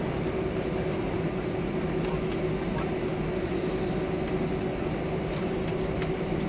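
Steady cabin noise of an Airbus A320 airliner heard from inside the cabin: a constant engine hum with a clear steady tone over a broad rushing noise, and a few faint ticks.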